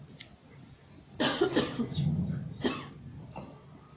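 A person coughing a few times in short bursts, between about a second and a half and three seconds in.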